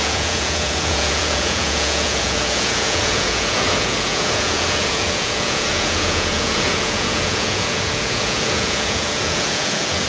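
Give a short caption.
Koblenz 1650 psi electric pressure washer running steadily, the hum of its motor and pump under the hiss of the water jet spraying onto concrete.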